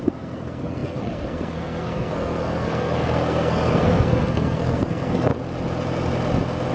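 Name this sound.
tractor engine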